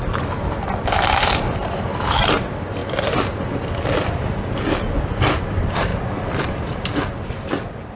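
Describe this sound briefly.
Crunchy Doritos tortilla chips bitten and chewed close to the microphone.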